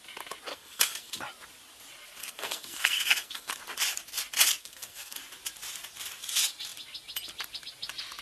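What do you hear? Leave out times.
Scattered small clicks and knocks of a wooden stick being handled and set down.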